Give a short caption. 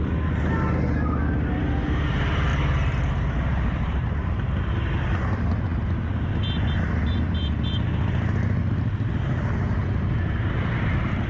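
A procession of large motorcycles riding past one after another, their engines running in a loud, continuous rumble.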